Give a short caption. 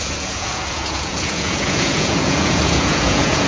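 Istobal M9+ rollover car wash rubbing its rotating brushes over the car to work in the sealant, with water and brush strands drumming on the body in a dense, rain-like hiss.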